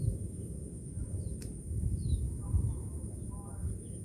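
Steady high-pitched drone of insects with short bird chirps scattered through it, over a low rumble on the microphone. One sharp click about one and a half seconds in.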